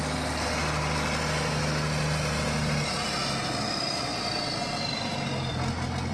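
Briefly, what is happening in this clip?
Large diesel tractor engines idling steadily.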